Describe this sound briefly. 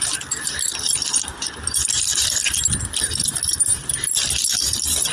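Footsteps of a person walking on paving, with a light metallic jingling and many small clicks and rustles throughout.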